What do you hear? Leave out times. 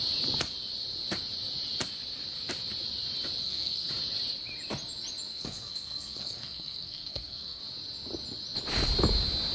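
A steady high insect drone over repeated irregular knocks and scrapes of a garden hoe chopping and pulling soil.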